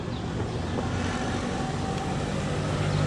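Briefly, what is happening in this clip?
A vehicle engine running steadily.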